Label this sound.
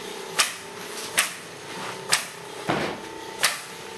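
hammer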